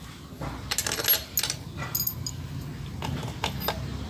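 Small steel bolts clinking against each other as they are handled and picked out of a palmful: a quick cluster of sharp metallic clicks, a brief high ring, then a few more clicks.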